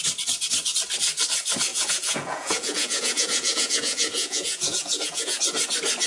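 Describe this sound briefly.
Rusty steel wrench being scrubbed with an abrasive: a rapid rasping rub in long runs.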